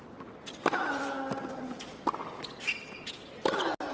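Tennis rally on a hard court: racquets strike the ball three times, about a second and a half apart. A player gives a long grunt that falls in pitch on every other stroke, his own shots.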